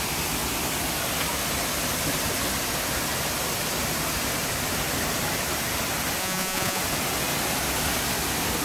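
Tall waterfall pouring into its plunge pool: a steady, even rush of falling water.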